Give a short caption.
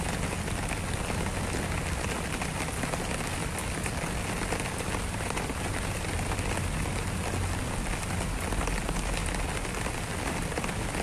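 Steady rain falling, with many separate drop hits heard through an even hiss.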